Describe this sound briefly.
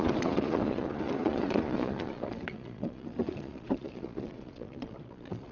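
Wind rushing over the microphone and the rolling noise of a moving bicycle, with frequent small rattles and clicks; the noise swells and eases.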